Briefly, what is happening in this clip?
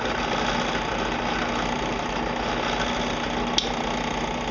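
Bench drill press running with a steady hum and a few light knocks.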